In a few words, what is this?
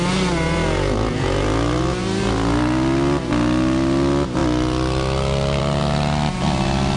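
motorcycle engine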